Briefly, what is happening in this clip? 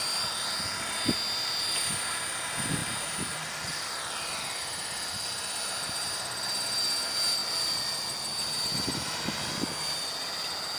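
Belt-CP electric RC helicopter in flight.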